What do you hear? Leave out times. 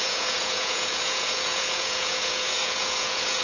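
SOOSAN STD11 hydraulic crawler drill rig running steadily while changing drill rods: a continuous machine noise with a steady whine over it.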